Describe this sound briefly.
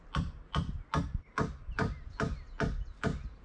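Hatchet blows on wood.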